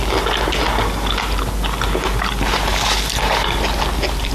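Close-miked chewing of a chocolate-dipped strawberry: soft, wet mouth clicks and smacks scattered throughout.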